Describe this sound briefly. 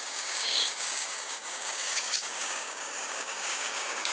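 Paper rustling and rubbing as a hand-held printed sheet is slid and shifted close to the microphone.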